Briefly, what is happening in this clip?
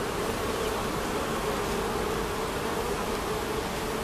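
Many honeybees buzzing around their hives.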